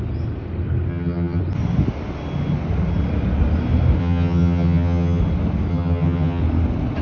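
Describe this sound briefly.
Steady low outdoor rumble with no clear single source.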